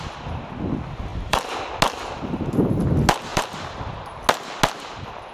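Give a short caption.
Rapid pistol fire from a SIG P320 fitted with a Grey Guns Lockwood slide kit during a USPSA stage run.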